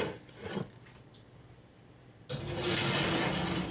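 Cast iron pan scraping on a wooden table as it is slid away, with a knock just under a second in. About two and a half seconds in, a louder, longer noise starts, with a steady low hum under it.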